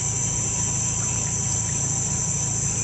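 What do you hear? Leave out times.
Evening insect chorus: a steady high-pitched drone of crickets.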